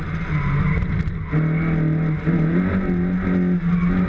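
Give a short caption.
Rally car engine driven hard, its pitch climbing and dropping again and again as it accelerates, changes gear and slows for corners, heard from a camera on the bonnet.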